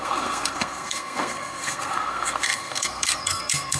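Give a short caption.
Small screwdriver and fingers working the hardware on the top panel of a plastic handheld radio: scattered light clicks and scrapes of metal on plastic.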